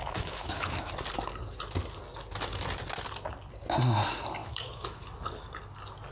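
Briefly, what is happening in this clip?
Close-miked eating: crunching and chewing of saucy fried chicken, with irregular crackles and soft tearing as gloved hands pull the meat apart. A few short low vocal sounds falling in pitch break in now and then.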